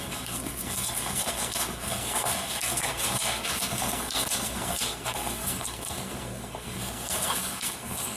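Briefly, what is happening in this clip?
Three-week-old border collie puppies suckling and wriggling against their mother.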